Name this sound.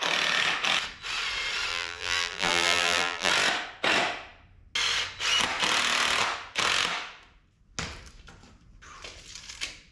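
impact driver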